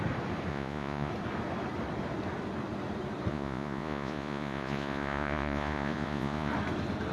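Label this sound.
construction site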